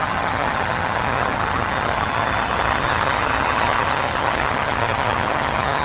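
Steady outdoor background noise with a constant low rumble, like distant town traffic, and a faint high whine partway through.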